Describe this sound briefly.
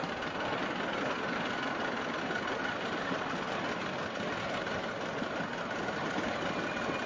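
5-inch gauge live steam locomotive, a 0-6-2 Metre Maid version of the Sweet Pea, running along the track, heard from on board: fast, steady chuffing from the exhaust mixed with running noise from the wheels on the rails.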